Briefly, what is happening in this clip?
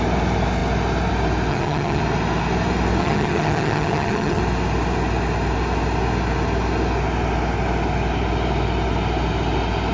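LS tractor's diesel engine running steadily as its loader grapple holds a log up.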